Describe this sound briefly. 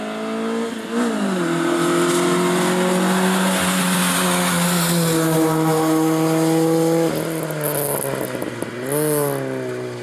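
A Honda Civic hatchback race car's engine is driven hard through a cone slalom.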